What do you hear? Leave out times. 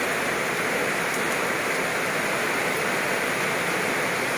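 Heavy downpour: dense, steady rain falling on the road, grass and puddles.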